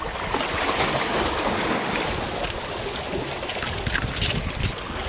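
Wind noise on the microphone, an uneven low rumble, over a steady rush of water.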